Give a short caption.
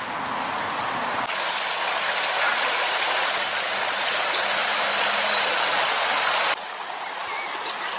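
A small, shallow river running over stones, a steady rush of water.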